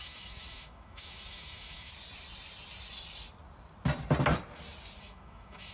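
3M Super 77 spray adhesive aerosol can spraying in hisses: a short burst, then a steady spray of about two seconds. About three and a half seconds in there is a brief knocking clatter, the loudest sound, and softer spraying follows near the end.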